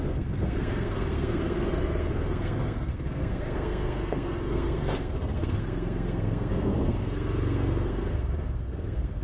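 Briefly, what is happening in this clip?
Motorcycle engine running as the bike is ridden slowly in low gear, with a few sharp clicks along the way.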